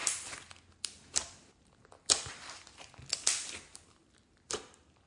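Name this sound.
slime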